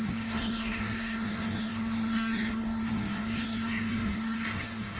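Fishing boat's machinery droning steadily, with a strong constant hum under a low rumble. Faint short high chirps come and go above it.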